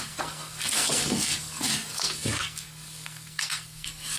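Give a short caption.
Irregular handling clatter.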